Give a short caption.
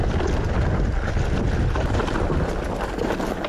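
Mountain bike rolling down a rocky trail.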